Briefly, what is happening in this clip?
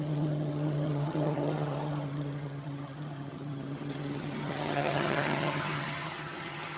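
Formula Ford 1600 race cars' engines running at speed on the track, a steady drone.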